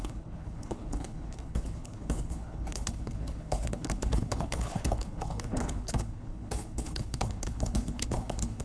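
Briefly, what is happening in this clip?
Typing on a computer keyboard: a steady run of irregular key clicks.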